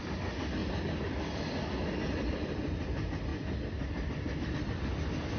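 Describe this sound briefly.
Freight train cars (covered hoppers, tank cars and boxcars) rolling past close by: a continuous rumble with the clickety-clack of steel wheels over the rail joints.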